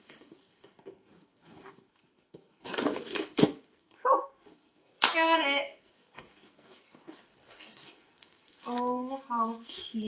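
A knife scraping and slicing through packing tape on a cardboard box, with small ticks and scrapes, then a loud rip of tape and cardboard a little over two and a half seconds in. After that the box flaps rustle as they are pulled open.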